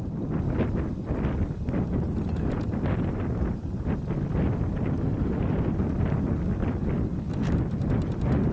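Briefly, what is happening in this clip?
Wind buffeting the microphone: a loud, uneven low rumble that swells and dips.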